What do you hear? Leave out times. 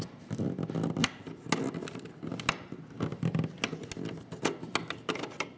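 Small screwdriver tightening a wire terminal screw on a Filtrete thermostat's terminal block, making an irregular run of small clicks and scrapes as the tip turns in the screw head.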